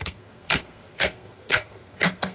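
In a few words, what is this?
slime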